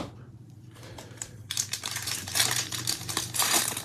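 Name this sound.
card pack wrapper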